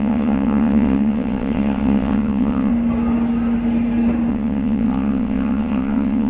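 Interior running noise of an airport electric multiple-unit train travelling at speed: a steady, unchanging hum over a continuous rumble and rush of wheels and air.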